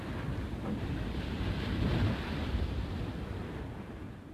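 Rough sea: waves breaking and water rushing, with wind, a steady rushing noise that fades out over the last second or two.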